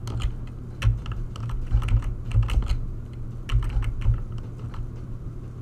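Typing on a computer keyboard: irregular, fairly quick key clicks.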